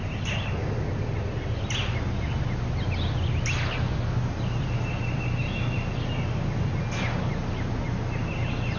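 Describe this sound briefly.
Wild birds calling in woodland.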